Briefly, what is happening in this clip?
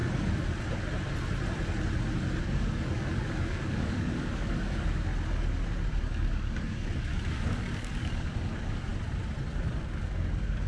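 Jeepney's diesel engine and road noise heard from inside the open passenger cabin while riding, a steady low rumble.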